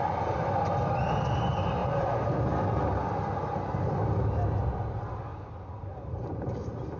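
A dense low rumble, fading away over the last three seconds.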